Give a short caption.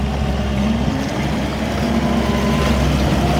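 2017 Takeuchi TL8CRN tracked skid steer running.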